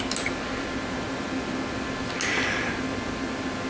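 A few light metallic clicks near the start and one sharper clack about two and a half seconds in, as a small steel rod is handled and fitted at the mini lathe's chuck, over a faint steady hum.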